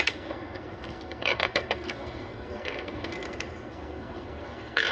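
Thin clear vacuum-formed plastic mold crinkling and crackling as it is flexed and peeled off a cast plaster rocket, in several short bursts.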